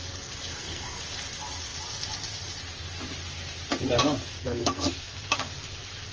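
Onions and spices frying in a steel kadai with a faint, steady sizzle. About four seconds in, a steel spoon scrapes and clinks against the pan three times as the mixture is stirred.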